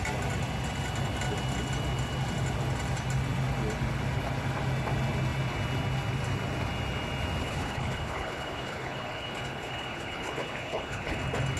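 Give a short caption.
Radio-controlled Liebherr 576 model wheel loader at work, its motors running with a steady low hum and a thin whine.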